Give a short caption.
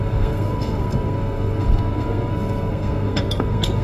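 A metal spoon and a small ceramic chawanmushi cup clinking against dishes on a tray.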